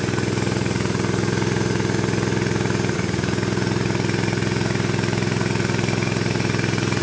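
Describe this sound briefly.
Honda GX160 single-cylinder engine running steadily on propane through a conversion carburetor, driving a portable twin-tank air compressor. The owner believes this engine needs a valve job and has weak valve springs.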